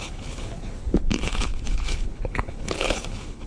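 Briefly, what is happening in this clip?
Close-miked chewing of a raw red chili pepper.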